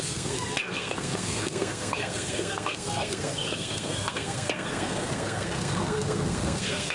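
Chopped onions and cabbage sizzling in a hot wok while a steel ladle stirs and scrapes them around, with several sharp clanks of the ladle against the wok.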